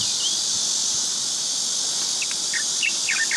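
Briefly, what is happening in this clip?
Steady, loud, shrill chorus of insects, with a few short chirps scattered through it.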